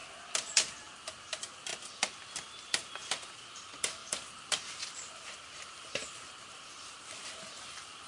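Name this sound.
knocking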